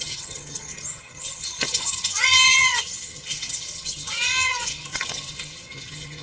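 A stray cat meowing twice, about a second and a half apart, each meow rising then falling in pitch; the first is the louder.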